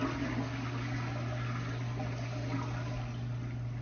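Toilet flushing: a rush of water that starts suddenly and keeps swirling and draining steadily through the bowl.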